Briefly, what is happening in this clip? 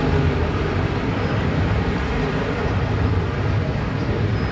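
A field of IMCA Modified dirt-track race cars running at racing speed, their V8 engines blending into one steady drone.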